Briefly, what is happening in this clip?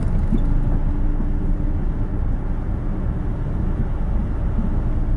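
Car driving slowly, its engine and road noise heard from inside the cabin, with small clicks and rattles and a faint tone that rises slowly in pitch.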